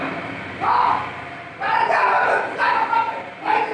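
Voices with a short, loud call about a second in, followed by a few more loud utterances.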